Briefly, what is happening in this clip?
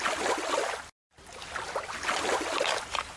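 Shallow water sloshing and splashing, with crackling and rustling noises.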